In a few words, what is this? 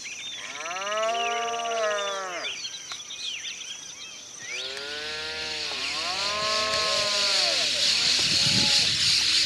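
cattle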